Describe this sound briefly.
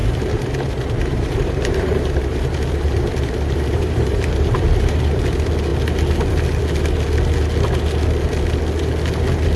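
Car driving on a wet road, heard from inside the cabin: a steady engine and road drone with tyre hiss.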